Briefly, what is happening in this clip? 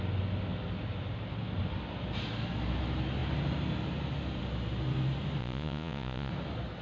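Scania L94UB city bus heard from inside the cabin while driving, its rear-mounted diesel engine pulling under load with a constant hiss as it accelerates. The uploader guesses the hiss is a vacuum leak, a turbo leak or a fault in the air brakes.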